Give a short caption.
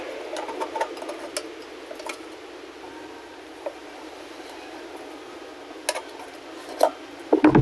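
Metal clinks, knocks and rubbing scrapes from working a motorcycle tire on its rim with tire levers on a tire changer.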